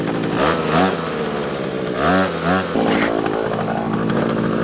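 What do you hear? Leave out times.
Two-stroke petrol engine of a half-scale RC go-kart, its revs blipped up sharply and let fall slowly back several times.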